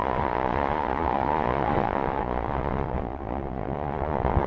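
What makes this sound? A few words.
wind noise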